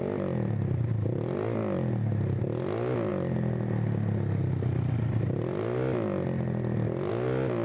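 Honda Vario scooter's single-cylinder four-stroke engine revved through a full-stainless racing exhaust: about five short throttle blips, each a quick rise and fall in pitch, over a steady low idle, with the rear wheel spinning free on the centre stand. The exhaust note sounds like a modified, non-standard engine, and the throttle is opened less than a quarter.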